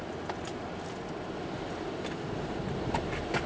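Steady road and engine noise heard inside a car cabin while driving at about 35 to 40 mph and gently speeding up, with a few faint ticks scattered through it.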